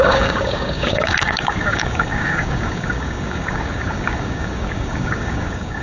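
River water splashing around a half-submerged camera as a dog swims and a man wades, with a burst of sharp splashes and knocks about a second in, then only a faint steady hiss.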